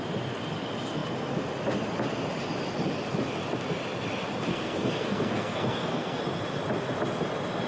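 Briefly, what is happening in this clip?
Rügensche Bäderbahn narrow-gauge passenger coaches rolling steadily past close by, their wheels clattering over the rail joints with a faint high squeal now and then.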